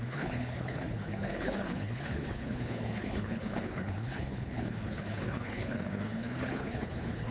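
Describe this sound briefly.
Volvo estate banger car's engine heard from inside its stripped-out cabin, rising and falling in pitch again and again as the throttle comes on and off.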